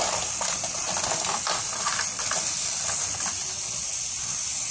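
Battery-powered toy train running along plastic track: a steady high whir with irregular small clicks and clacks of the plastic wheels and track.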